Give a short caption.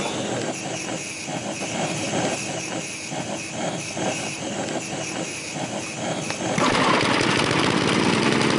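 A small petrol lawn mower engine.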